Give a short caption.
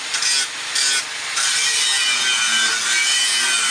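Hand-held angle grinder with a flap disc grinding a forged steel blade: a steady, wavering whine with frequent brief dips in level.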